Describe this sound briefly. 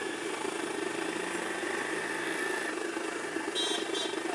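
Hot oil bubbling and sizzling steadily as raw banana slices deep-fry in a large kadai, with a few short high tones now and then.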